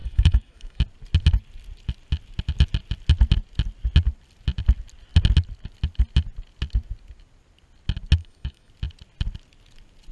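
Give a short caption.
Skis turning through deep powder snow, heard on an action camera.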